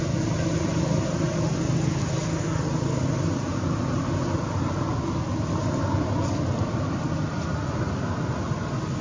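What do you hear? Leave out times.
Steady outdoor background noise: a constant low rumble with hiss, like distant traffic, running without a break.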